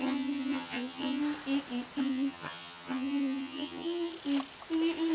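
A person humming a tune with closed lips: a run of about a dozen short and longer held notes, the pitch stepping up and down.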